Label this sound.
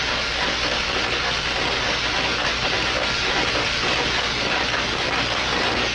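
electrical apparatus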